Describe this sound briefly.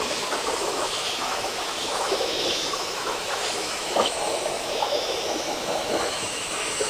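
A shallow forest stream running steadily, with faint high-pitched calls above it and a few soft clicks from hand work on a green stick with string.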